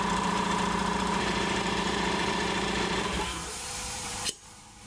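Air compressor pump running, then stopping about three seconds in as it reaches cut-off. A hiss of air carries on for about a second as the unloader line vents and the automatic tank drain valve gives a little spit of air and water, then cuts off sharply.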